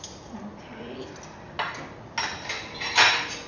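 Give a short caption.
Metal forks and ceramic plates clinking and knocking: food being served from a steamer onto plates, with plates set down on a stone counter.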